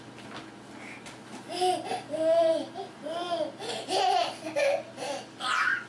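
A baby babbling and laughing: a run of short, high-pitched, rising-and-falling vocal sounds that starts about one and a half seconds in.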